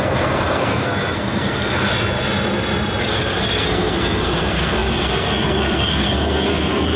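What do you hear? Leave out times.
Steady rumble and road noise of a moving vehicle, with a thin high whine that slowly falls in pitch; the rumble grows louder over the first two-thirds.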